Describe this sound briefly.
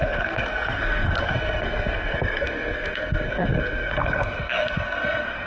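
Underwater sound heard through a camera housing while spearfishing over seagrass.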